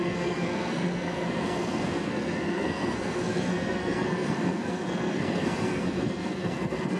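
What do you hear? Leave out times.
Freight cars of a mixed manifest train rolling past close by: a steady loud rumble and clatter of steel wheels on the rails, with a few steady whining tones above it.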